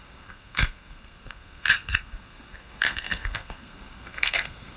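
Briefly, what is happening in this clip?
Honeycomb beeswax sheet being handled, folded and creased by hand on a cloth: faint, scattered crackles and sharp snaps of the wax.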